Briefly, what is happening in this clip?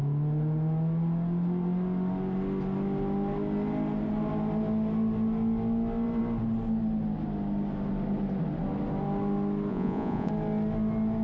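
Touring 4 race car's engine running at high, fairly steady revs.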